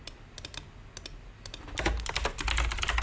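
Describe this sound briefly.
Typing on a computer keyboard in four short bursts of rapid key clicks, with scattered single clicks between them.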